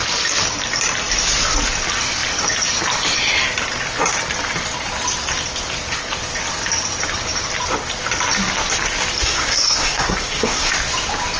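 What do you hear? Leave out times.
Two cats eating from their food bowls close to the microphone: continuous smacking and chewing, with many small clicks against the bowls.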